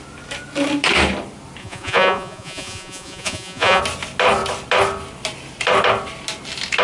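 Corrugated plastic drain hose being stretched and flexed by hand, giving about seven sharp, clattering crackles spread over several seconds.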